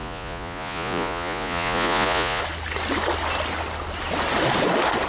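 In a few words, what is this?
ocean waves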